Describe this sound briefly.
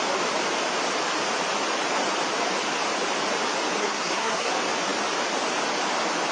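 Mountain creek rushing steadily over rocks and small cascades.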